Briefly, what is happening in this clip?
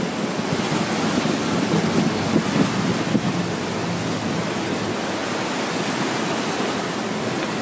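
Steady rush of wind and sea on an open fishing boat, with wind buffeting the microphone.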